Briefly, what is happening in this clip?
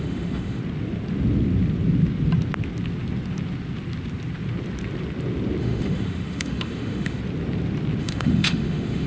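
Thunder rumbling in several slow swells under steady rain, with scattered sharp ticks of raindrops striking close by.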